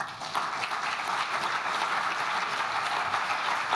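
Large audience applauding. The clapping starts a moment in and holds steady.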